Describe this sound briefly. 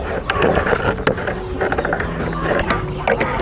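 Bamboo strips being hand-woven into a basket: dry rustling and crackling of the strips against the weave, with a few sharp clicks and knocks as strips are pushed and snapped into place.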